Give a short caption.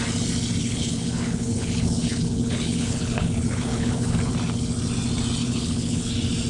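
Recirculating dog-bathing system running: a steady pump hum under the hiss of shampoo water spraying and splashing into a soapy coat.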